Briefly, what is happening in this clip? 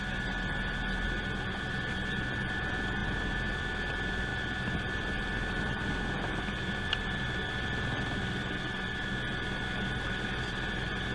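Cabin noise of a Eurocopter EC120 Colibri helicopter in cruising flight: its turboshaft engine and rotors make a steady drone with a constant high whine.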